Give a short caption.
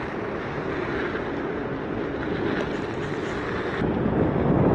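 Wind noise on the microphone mixed with the rolling noise of a Onewheel electric board's single tyre on a dirt road.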